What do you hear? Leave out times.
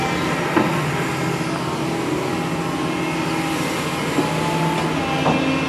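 Doosan DX225LCA excavator's diesel engine running steadily under working load as it digs, with scattered knocks and clunks as it works.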